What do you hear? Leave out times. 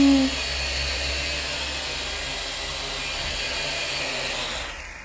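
J Perkins Twister quadcopter's small electric motors and propellers whirring at close range.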